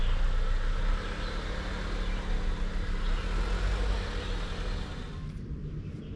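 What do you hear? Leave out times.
Vehicle road noise.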